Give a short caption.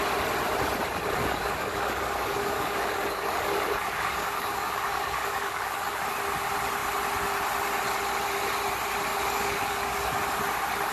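ZT-18 horizontal directional drilling rig's engine running steadily as the rig works its drill rod.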